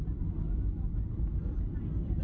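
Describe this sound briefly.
Steady cabin noise inside a Boeing 737 airliner on final approach with flaps extended: a loud, even rumble of engines and airflow, heavy in the low end, that holds without change.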